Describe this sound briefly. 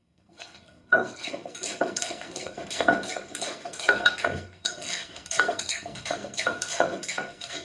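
Metal spoon clinking and scraping rapidly against the inside of an earthenware mortar, mixing pickled bamboo shoots with seasonings, with a faint ringing tone under the clinks.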